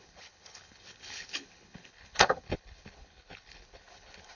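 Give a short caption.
Scattered knocks and rubbing from handling a wooden cutting board and raw beef liver and heart, a few separate louder bumps spaced well apart.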